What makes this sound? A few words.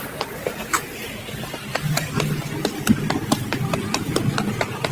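footsteps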